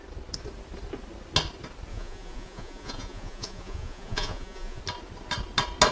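Utensil scraping and tapping against a stainless steel stand-mixer bowl while working sticky bread dough, a string of irregular light clicks and scrapes.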